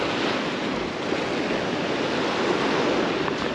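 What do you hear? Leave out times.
Ocean surf washing on a rocky shoreline, a steady rush of waves, with wind buffeting the microphone.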